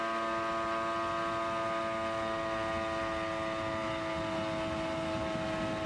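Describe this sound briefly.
Mercury 240 hp V6 engine of a 2002 Sea-Doo Islandia jet-drive deck boat, pulling hard at high throttle after a fast run-up.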